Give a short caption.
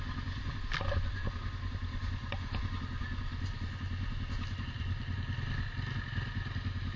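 Trail motorcycle engine running at low speed, heard from on board, with scattered knocks and rattles from the bike over rough ground.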